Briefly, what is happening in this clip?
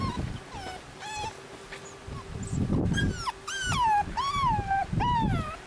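Pit bull puppy whining in a run of high, wavering cries that rise and fall, with a few dull low thumps between them. The owner takes the crying for wanting out of the dog wheelchair rather than for pain.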